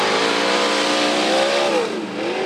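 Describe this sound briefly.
Mud-racing pickup truck engines at full throttle through a mud pit, the pitch climbing and dropping as they rev and shift.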